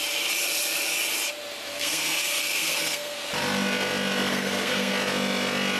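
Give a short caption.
Wooden strip ground on a running belt grinder.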